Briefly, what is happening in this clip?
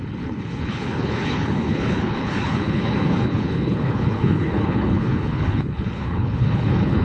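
Boeing 767 freighter's twin jet engines running as it taxis.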